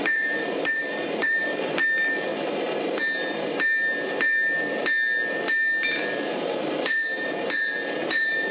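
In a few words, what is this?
hammer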